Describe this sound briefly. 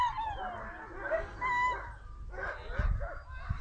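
Dogs whining and yipping: a string of short high-pitched calls that rise and fall in pitch, repeated several times.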